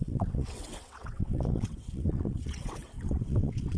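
Wind buffeting the microphone: an irregular low rumble that surges and fades several times.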